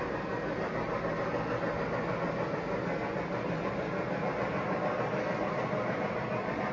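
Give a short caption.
G scale model train running along the track: a steady rolling noise of wheels on rail with a low hum beneath.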